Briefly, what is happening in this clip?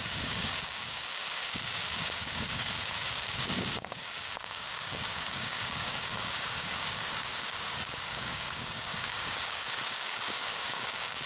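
Steady hiss of rain falling, with scattered faint low thuds.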